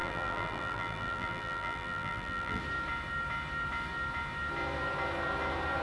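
Grade-crossing warning bell ringing over the low rumble of an approaching train. About four and a half seconds in, a locomotive horn starts sounding.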